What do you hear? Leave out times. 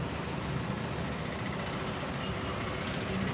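Steady rumble of road traffic, passing engines humming low.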